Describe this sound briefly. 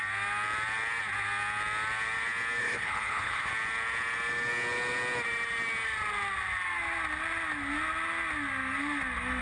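Kawasaki ZX-6R inline-four engine at full track pace.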